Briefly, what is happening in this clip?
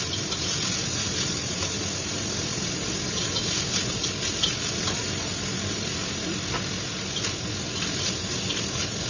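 Chicken pieces sizzling as they are stir-fried in a wok, with a metal spatula scraping and clicking against the pan.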